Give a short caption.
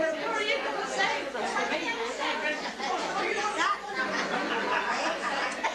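Many people talking at once in a crowded room: steady, indistinct party chatter with no single voice standing out.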